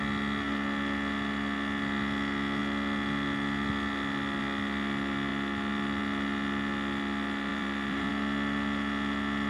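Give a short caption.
Small boat's outboard motor running steadily at speed, its pitch unchanging throughout.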